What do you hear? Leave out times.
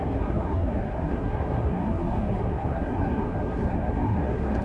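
Steady running noise of an electric train heard inside the passenger car: a constant low rumble of wheels on rail, with a faint steady hum above it.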